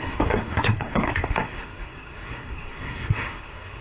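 Hard plastic model horse knocking and clicking against the wooden walls of a toy stable as it is picked up and lifted out, a quick run of sharp knocks in the first two seconds.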